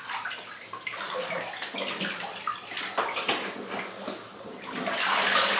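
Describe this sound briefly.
Water splashing and sloshing in a filled bathtub as a fur jacket is worked under the surface.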